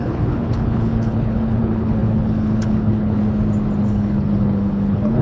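Dodge Durango SRT Hellcat's supercharged 6.2-litre HEMI V8 running at speed under a dense low rumble of road noise. It holds a steady tone that sinks slightly, then rises in pitch near the end as the engine picks up.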